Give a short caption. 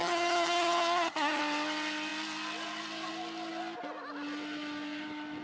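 Porsche 997 GT3 rally car's flat-six engine at full throttle.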